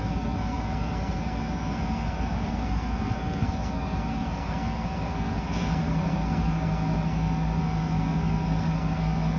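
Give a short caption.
Automatic tunnel car wash machinery running, heard from inside a car.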